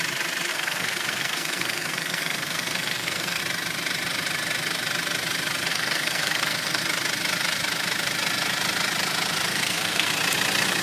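Diesel engine of a Mitsubishi Pajero 4x4 idling with a steady clatter as the vehicle creeps down a steep gravel slope, slowly getting louder near the end as it comes closer.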